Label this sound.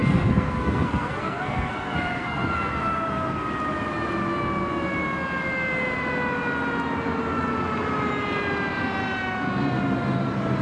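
siren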